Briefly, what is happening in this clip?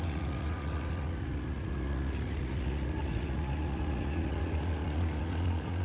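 ATV engine running loud and steady while riding.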